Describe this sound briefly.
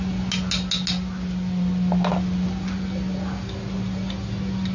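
Small metal clicks and clinks of motorcycle carburetor parts and a screwdriver being handled.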